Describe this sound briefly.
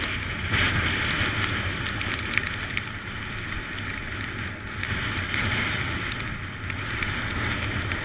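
A snowboard sliding down a groomed run, its base and edges scraping over packed snow in a steady rushing noise.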